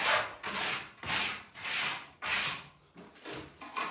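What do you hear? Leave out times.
A plastering float rubbing over a cement-rendered wall in rapid back-and-forth strokes, smoothing the render.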